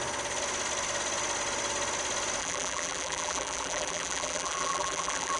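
Steady mechanical hum and hiss of a running machine, with a faint high tone coming in near the end.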